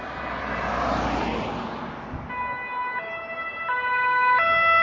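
Italian police car's two-tone siren. The pitch alternates high and low about every 0.7 s and gets louder as the car approaches. Before it starts, about two and a half seconds in, a rush of passing-vehicle noise swells and fades.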